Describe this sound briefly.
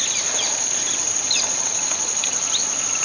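Steady high-pitched drone of insects.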